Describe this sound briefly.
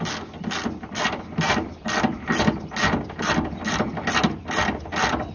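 Hand ratchet clicking as it undoes the nut on a rear shock absorber's upper mounting.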